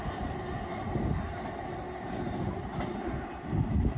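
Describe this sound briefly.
A passing passenger train receding, its noise fading to a lower rumble.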